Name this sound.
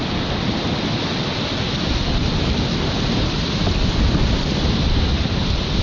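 river rapids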